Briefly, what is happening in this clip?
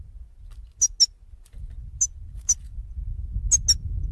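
European goldfinch singing.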